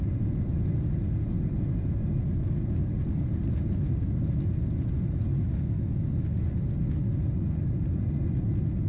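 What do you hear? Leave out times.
Cabin noise of a Boeing 777-300ER at takeoff thrust through the takeoff run, liftoff and initial climb: its GE90-115B engines and the airflow make a loud, steady, low noise that holds level throughout.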